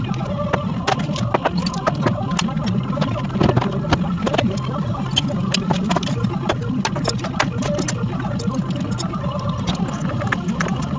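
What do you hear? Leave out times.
Loose metal hardware (bolts, nuts and washers) clinking and rattling as it is picked through and sorted by hand on a van's metal cargo floor, with frequent irregular sharp clicks.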